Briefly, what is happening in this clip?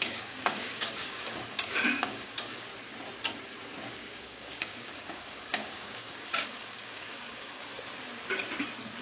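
Spiced onion-tomato masala frying and sizzling in a metal kadai while a metal spatula stirs it, scraping and clicking against the pan at irregular moments. The masala is being cooked down until it turns reddish.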